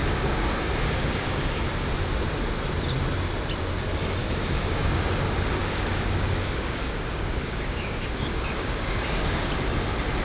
白沙灣, 石門區德茂里 - at the seaside
at the seaside, Sound of the waves, Bird sounds
New Taipei City, Taiwan